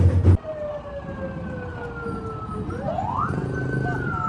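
Loud drumming that cuts off abruptly under half a second in. Then a siren wails, its pitch falling slowly, jumping up sharply about two and a half seconds in, holding briefly, then falling again.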